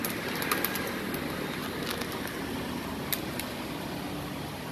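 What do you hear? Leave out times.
Steady hum of road traffic, with scattered light clicks and taps from food being served at a street-food cart.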